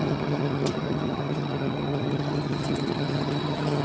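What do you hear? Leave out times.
Tram running along its line, heard from inside the car: a steady rumble of motors and wheels with a thin, steady high whine.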